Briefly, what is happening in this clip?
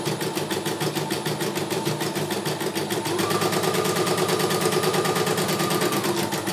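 CNY E900 computerized embroidery machine stitching out a design, the needle running in a rapid, steady rhythm.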